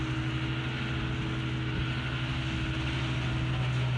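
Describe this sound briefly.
Challenger self-propelled windrower's diesel engine running steadily under load as it mows hay, a constant low hum.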